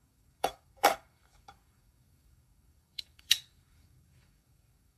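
Sharp clicks of slip-joint pocketknives being handled and laid on a glass mirror: two loud clicks about half a second in, a lighter one just after, then another pair about three and a half seconds in.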